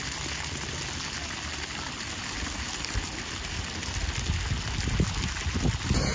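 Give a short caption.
Aerosol spray-paint can hissing steadily as paint is sprayed onto a wooden pole.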